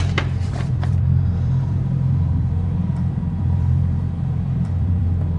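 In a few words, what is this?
paper pages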